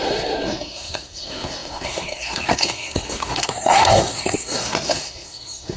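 Footsteps of a hiker walking along a trail, irregular steps and crunches with a few sharper knocks.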